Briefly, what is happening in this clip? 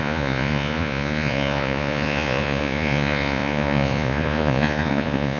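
Double-stack intermodal freight train rolling past at speed: a steady, unbroken rumble of well cars and wheels on the rails.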